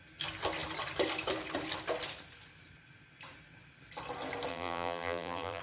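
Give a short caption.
Milk pouring from a plastic jug into a steel saucepan that already holds milk, with splashing. It comes in three spells with short pauses between them.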